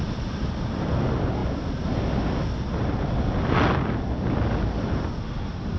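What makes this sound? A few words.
wind noise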